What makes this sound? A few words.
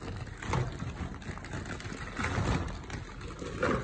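plastic wrap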